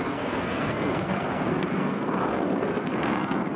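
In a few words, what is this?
jet aircraft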